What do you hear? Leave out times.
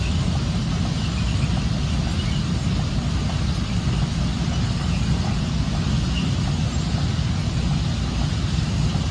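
Loaded container flat wagons of a freight train rolling steadily past, with a continuous low rumble of wheels on rails.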